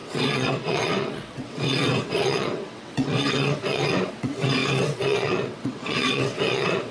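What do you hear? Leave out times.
Whetstone on a guided-rod sharpening system grinding the edge of a Chinese chef's knife with a VG10 steel blade.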